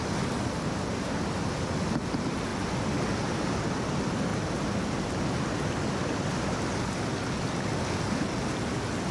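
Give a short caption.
Loud, steady rush of whitewater rapids heard from a kayak in the current.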